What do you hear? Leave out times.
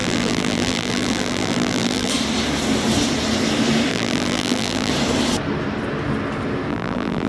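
Steady rumble and hiss of jet engines running on a military airbase flight line, with no single event standing out.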